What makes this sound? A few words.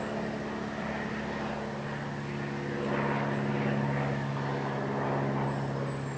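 engine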